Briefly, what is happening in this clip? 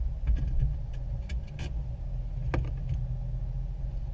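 Off-road 4x4 creeping along a grass trail, heard from inside the cab: a low, steady engine and drivetrain rumble with scattered clicks and knocks.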